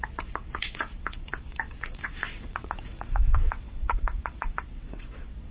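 Close-miked ASMR mouth sounds: a rapid run of wet lip smacks and tongue clicks, several a second. A low thump comes in the middle.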